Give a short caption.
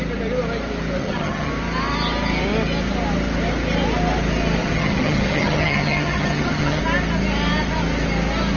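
A small engine runs steadily, a constant low drone, under several people talking.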